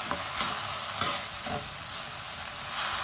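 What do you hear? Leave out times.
Moringa (drumstick) leaves sizzling in oil in a metal kadai, with a little water added to cook them, while a perforated steel skimmer stirs them and scrapes against the pan.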